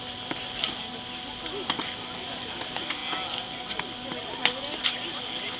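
Scattered sharp slaps and stamps from the strikes, blocks and footwork of two people sparring through a choreographed kung fu set, coming about a second apart over a crowd's low chatter and a steady hum.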